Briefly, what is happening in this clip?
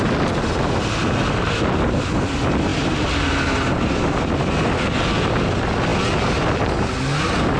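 Snowmobile engine running under way, its pitch rising and falling with the throttle.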